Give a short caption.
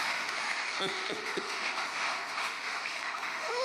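Congregation applauding steadily.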